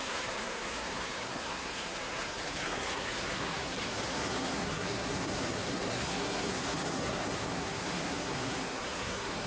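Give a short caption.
Recorded ocean waves in a continuous wash of surf that swells and eases slowly.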